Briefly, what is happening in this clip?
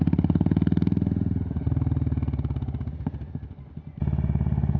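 Royal Enfield Meteor 350's single-cylinder engine through its Customer exhaust, the bike passing on a street as it decelerates. The exhaust beat slows and drops in pitch. It comes in three separate passes.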